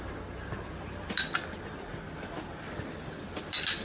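Metal spoon clinking against a ceramic bowl as salt is scooped and sprinkled: one sharp clink about one and a half seconds in, and a few more near the end.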